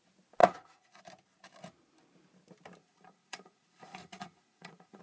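Steel file levering and scraping against the thin aluminium wall of an LED floodlight case, trying to prise off LED driver modules that are glued down solid. Irregular clicks, knocks and short scrapes, the sharpest about half a second in.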